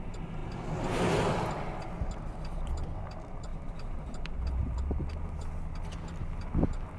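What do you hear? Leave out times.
Vehicle engine running steadily outdoors.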